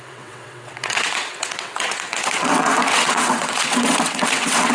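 Plastic bag crinkling as breaded nuggets are poured from it, the nuggets clattering onto a round baking pan, starting about a second in. A low steady hum comes in partway through.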